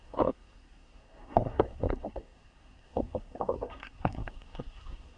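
Handling noise on a kayak as a caught spotted bay bass is held in a gloved hand: irregular knocks, bumps and rubbing, bunched about one and a half and three and a half seconds in.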